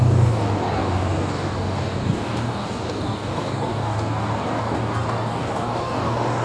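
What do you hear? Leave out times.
Road traffic passing close by, cars and a bus.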